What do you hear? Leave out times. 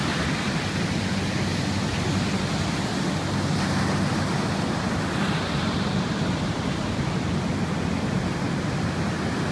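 Rough ocean surf, about 4 to 6 feet, breaking and washing ashore: a steady rushing noise that swells a couple of times as waves break.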